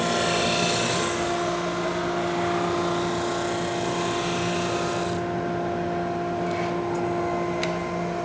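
Supermax 19-38 drum sander running with a steady hum while an assembled wooden box feeds under the sanding drum on its conveyor belt. A rushing sanding hiss drops away about five seconds in, and a few light clicks follow near the end.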